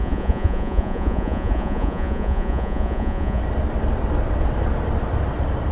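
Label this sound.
locomotive engine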